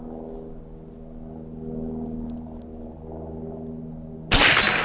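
Evanix Rex Ibex .457 big-bore PCP air rifle fires once, a sharp loud crack near the end, with a fainter hit on the steel plate target a fraction of a second later. The shot comes as the rifle's air pressure is dropping through its shot string. A steady low hum sits underneath throughout.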